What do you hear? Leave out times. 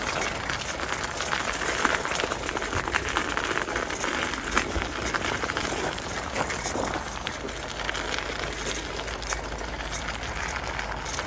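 Bicycle tyres rolling over an icy, snow-crusted bike path, a steady gritty crunching and crackling with many small ticks.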